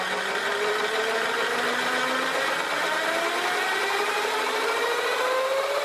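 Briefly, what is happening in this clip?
Sur Ron Light Bee electric motor and drivetrain spinning with the bike on a stand.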